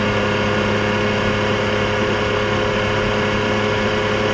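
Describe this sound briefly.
Triumph Street Triple RS's 765 cc inline three-cylinder engine through its stock exhaust, heard onboard while riding: a steady cruise.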